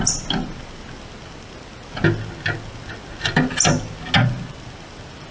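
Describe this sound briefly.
Double-collared seedeater hopping about its wire cage close to the microphone: irregular knocks, taps and scuffs of feet and wings on the wooden perches and bars.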